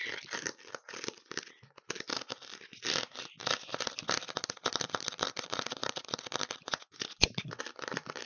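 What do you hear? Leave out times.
Fingernails scratching, rubbing and tapping on an artificial pumpkin and a plastic skull mask held close to the microphone.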